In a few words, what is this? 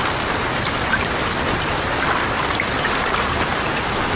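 rain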